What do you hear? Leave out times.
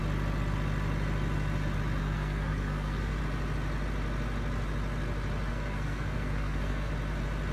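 The diesel engine of a 10 kW silent generator set runs at a steady, even speed while carrying about 5.6 kW of load from a load bank.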